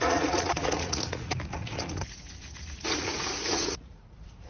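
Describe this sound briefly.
Short bursts of cooking noise cut one after another: hissing scrapes and rustles, among them a metal spatula scraping under a crusted steak on a cutting board, with a few light clicks.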